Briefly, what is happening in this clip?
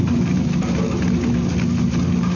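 Schuko ZM800 15 kW wood-waste shredder running, a steady low hum with several tones held together, as it shreds thin wooden strips fed into its hopper.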